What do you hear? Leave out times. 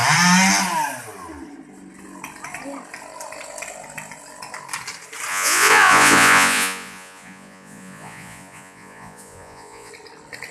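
Small two-stroke chainsaw (Stihl 020T) revved up and down in short repeated blips while cutting through the mango trunk, ticking over at lower revs in between.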